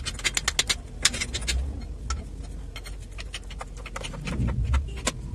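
Sharp metal clicking from the hand-pumped jack handle of a hydraulic shop press being worked: a quick run of clicks, about seven or eight a second, for the first two seconds, then scattered single clicks, over a low steady rumble.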